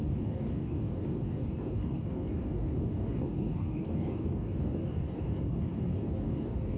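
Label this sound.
airplane cabin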